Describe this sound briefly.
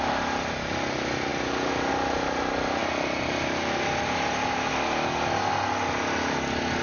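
ATV engine running steadily under load, its hum wavering slightly, as it tows a driveway grader's rake through loose dirt and gravel.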